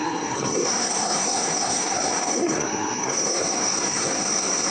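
Stepper motor driven by an old MaxNC CNC control board, running with a steady high whine in three stretches, broken by two short pauses just after the start and about three seconds in. Its X-axis driver is missing a MOSFET, which the owner suspects leaves the motor being run on only one coil.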